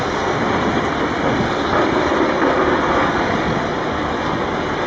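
Steady rumble of quarry machinery at work: a Sandvik CM 1208i mobile crusher running, with diesel loaders and trucks. A couple of short, sharp clatters of rock come about two seconds in.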